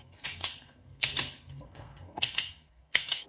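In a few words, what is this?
clicking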